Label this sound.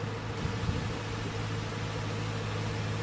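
car engine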